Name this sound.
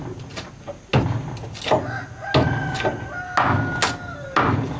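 rooster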